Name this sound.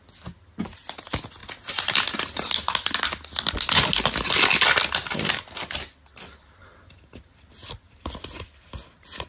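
card pack wrapper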